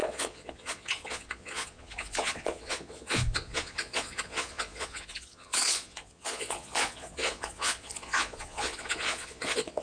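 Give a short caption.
Raw celery stalk being chewed close to the microphone: continuous crisp, crunchy chewing.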